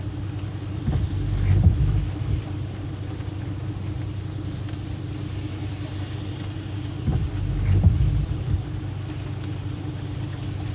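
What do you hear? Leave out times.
Car driving in the rain, heard from inside the cabin.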